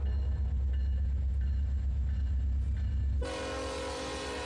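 Lead locomotive of a Norfolk Southern freight, an EMD SD70ACe, blowing its air horn for a grade crossing: a loud, long blast of several tones together starts about three and a half seconds in, over a steady low rumble.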